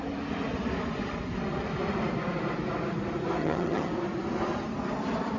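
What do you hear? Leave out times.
Twin-engine jet airliner flying low overhead on approach.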